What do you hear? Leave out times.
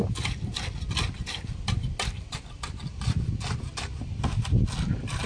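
Construction work.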